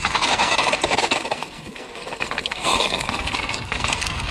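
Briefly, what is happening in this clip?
Mountain bike riding down a loose gravel trail: tyres crunching and rolling over stones, with frequent knocks and rattles from the bike over bumps, swelling and easing as the speed changes.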